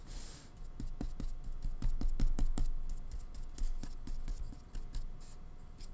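A liner brush stroking and tapping on paper while the painting hand rubs and shifts on the sheet: an uneven run of light clicks and scratches with a few soft low thumps.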